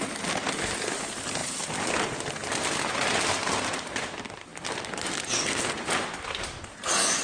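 Clear plastic bag crinkling and rustling as it is handled and pulled off a foam RC jet model, on and off, with a louder rustle near the end.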